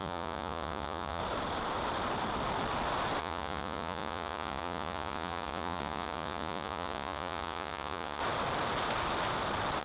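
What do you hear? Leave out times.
Steady rush of wind on the microphone mixed with tyre and road noise from a moving vehicle.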